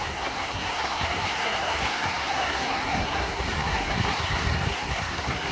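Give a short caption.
Steady wash of ocean surf breaking on the shore, with a low rumble of wind on the microphone.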